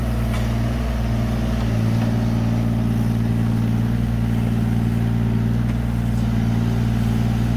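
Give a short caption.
Yanmar ViO17 mini excavator's three-cylinder diesel engine running steadily, with a few faint clicks.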